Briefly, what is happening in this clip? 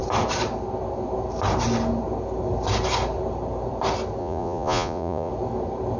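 Kitchen knife chopping raw chicken breast into small pieces on a cutting board.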